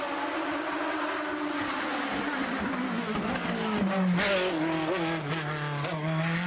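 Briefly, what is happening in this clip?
Hillclimb racing cars' engines at high revs, passing close.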